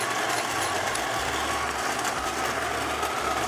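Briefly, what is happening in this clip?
WPM Welhome Pro ZD-10T conical burr coffee grinder grinding a dose of beans: a loud, steady motor-and-burr whirr with a faint wavering whine.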